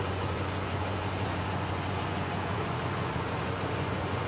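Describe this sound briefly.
Supercharged V8 of a 2005 Saleen S281 Mustang idling steadily.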